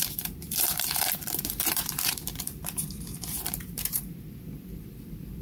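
Foil trading-card pack wrapper being torn open and crinkled: a run of crackling rustles that stops about four seconds in.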